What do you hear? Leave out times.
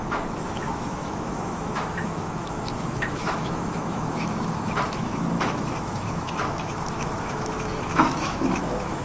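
Kitten chewing and tearing at a piece of grilled chicken: irregular small clicks and smacks of eating.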